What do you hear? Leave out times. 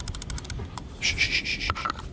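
A steady hiss.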